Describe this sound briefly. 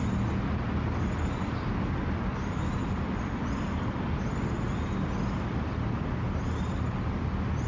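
Steady road-traffic rumble.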